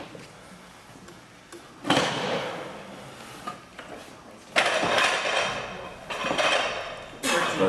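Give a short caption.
Steel barbell loaded with bumper plates to 303 lb, lifted in a clean and jerk. A few faint knocks come early.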